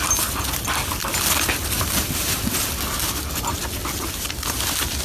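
Several dogs milling about on dry fallen leaves, panting, with scattered rustles and sharp snaps.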